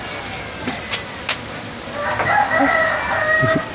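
A rooster crowing once, starting a little over two seconds in and lasting about a second and a half, with a few sharp clicks before it.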